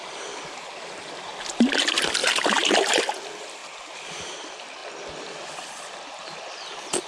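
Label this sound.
stream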